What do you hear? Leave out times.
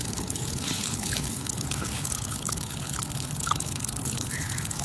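Water spraying and trickling from a garden spray stake onto grass: a steady hiss with fine crackle, over a low rumble of wind on the microphone.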